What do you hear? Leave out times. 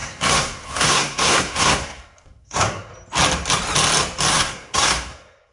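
Cordless drill boring into a galvanized steel garage-door reinforcement strut, run in many short trigger bursts.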